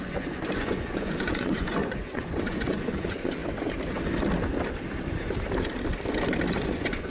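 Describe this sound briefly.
Downhill mountain bike riding fast on a dirt trail: wind buffeting the mounted camera's microphone, tyres rolling over dirt, and constant clattering rattles from the bike's chain and frame over bumps.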